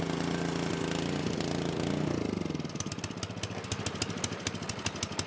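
Ariens Snowtech snowblower's LCT engine running steadily. About two seconds in, its speed drops and it runs unevenly with irregular firing: the engine surging at high idle.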